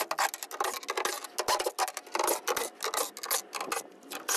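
Milwaukee cordless driver backing out tailgate bolts: a fast, uneven run of sharp clicks and rattles with short pauses.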